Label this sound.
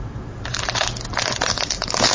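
card pack wrapper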